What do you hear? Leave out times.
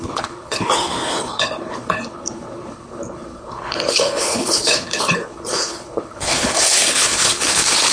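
Close-up chewing of spicy ramen noodles.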